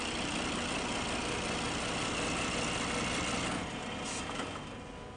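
Semi-automatic safety-buckle assembly machine running, a steady mechanical whir and hiss with a faint high whine. It eases off about three and a half to four and a half seconds in.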